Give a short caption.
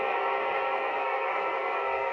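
Sound from an O-scale model train's locomotive sound system.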